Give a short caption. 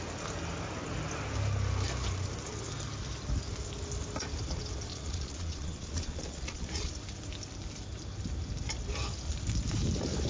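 Beaten egg deep-frying in hot oil in a wok, sizzling steadily with scattered crackles and spatters. A low rumble runs underneath.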